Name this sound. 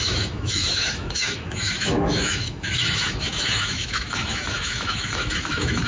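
stirring stick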